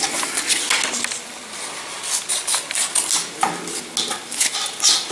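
Scissors snipping through a strip of paper: a series of short, sharp, irregular snips.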